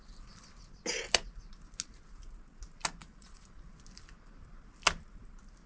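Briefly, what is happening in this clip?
Scattered irregular knocks and clicks.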